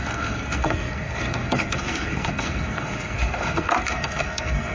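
A few scattered light clicks and taps of hands handling a truck's plastic headlight housing, the sharpest about four seconds in, over a faint steady background.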